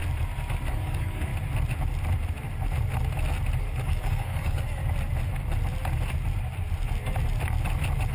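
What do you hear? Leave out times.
Touring motorcycle riding steadily along a road: a continuous low rumble of engine and wind buffeting the microphone.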